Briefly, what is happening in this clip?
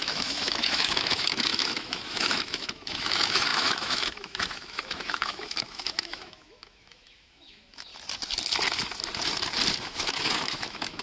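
Brown paper courier mailer being torn open and crumpled as a shoebox is pulled out of it.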